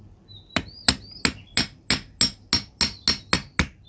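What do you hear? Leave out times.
Hammer blows on a steel drift held against a tractor differential's bevel-gear and thrust-washer assembly, sharp metal-on-metal strikes.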